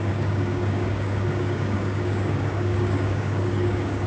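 Steady low electric hum of a running kitchen appliance, even in level throughout.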